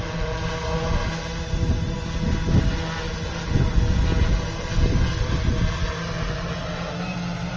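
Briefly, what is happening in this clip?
Sky-Hero Spyder 6 hexacopter hovering: six T-Motor MN4120 brushless motors spinning 16-inch props give a steady droning hum.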